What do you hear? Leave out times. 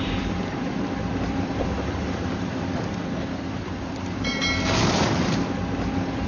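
Remote-control toy excavator working, a steady motor drone with a whirring, engine-like hum.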